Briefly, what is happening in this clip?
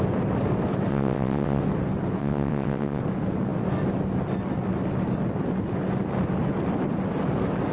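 A boat's motor running at a steady, unchanging pitch under way, with wind buffeting the microphone.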